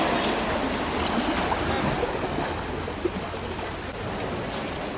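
Small waves washing onto the sand in a steady wash, with some wind on the microphone.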